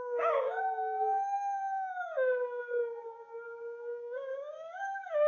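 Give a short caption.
A whippet howling.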